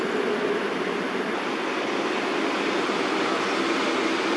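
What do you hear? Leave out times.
Steady rushing hum of distant city traffic, continuous and even, with a faint low drone running under it.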